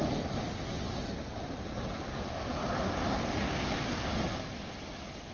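Atlantic surf: waves breaking and washing up the beach, with wind on the microphone. The wash rises suddenly just after the start, swells again in the middle and eases toward the end.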